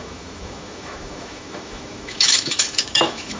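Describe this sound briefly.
Glass half-pint canning jars and metal canning lids and bands clinking and clattering as they are handled, in several short clusters of clicks with quiet gaps between.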